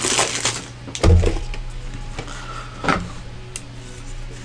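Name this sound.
plastic packaging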